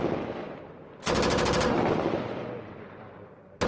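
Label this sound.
machine gun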